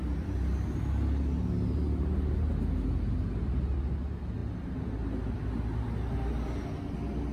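DSB IC3 (MF) diesel multiple unit moving past close by along the platform: a steady low diesel-engine drone over the rushing noise of the wheels and running gear.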